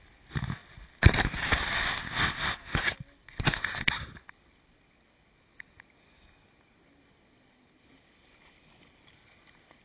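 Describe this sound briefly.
Water washing and splashing around an inflatable kayak in the surf.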